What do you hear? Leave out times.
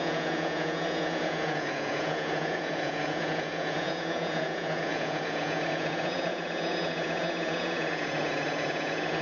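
Drone's electric motors and propellers buzzing steadily in flight, recorded from the drone's own onboard camera, with several tones whose pitch wavers slightly.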